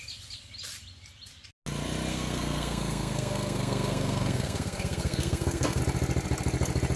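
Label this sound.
engine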